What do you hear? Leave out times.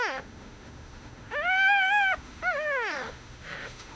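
Newborn French bulldog puppies whining and squealing.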